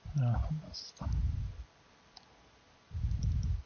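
Computer mouse clicking a few faint times, with two short, low, muffled rumbles, one about a second in and one near the end.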